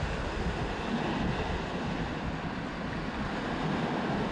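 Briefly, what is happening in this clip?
Small waves breaking and washing up a sandy beach, a steady surf wash, with wind buffeting the microphone in a low rumble.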